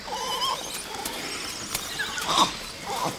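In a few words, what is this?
langur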